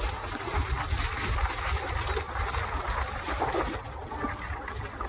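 Swarna Jayanti Express passenger train running through a station, heard from the open coach door: steady wheel and rail noise under heavy wind buffeting on the microphone.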